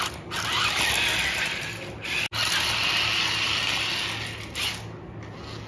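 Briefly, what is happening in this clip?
Small electric motors and gearboxes of radio-controlled construction models whirring in repeated bursts, starting and stopping many times.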